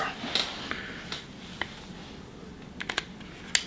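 Scattered small clicks and taps from a smartphone and its plastic clip mount being handled, with a quick run of clicks about three seconds in.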